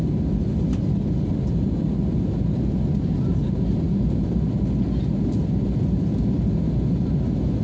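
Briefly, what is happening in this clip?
Steady cabin noise of an Airbus A320-family airliner in flight: an even, deep rumble of engines and airflow with no breaks.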